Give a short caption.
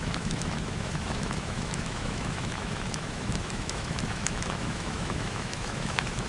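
Rain and fireplace ambience: a steady rain hiss with scattered sharp crackling pops throughout.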